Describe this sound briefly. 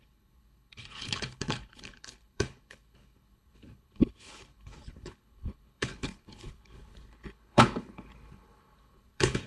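Plastic DVD cases being handled on a wooden desk.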